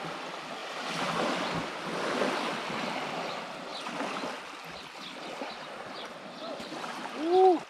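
Hot water poured from a thermos into a drip coffee bag in a metal tumbler, a splashing trickle lasting a few seconds from about half a second in. Near the end a single short pitched sound rises and falls, the loudest thing heard.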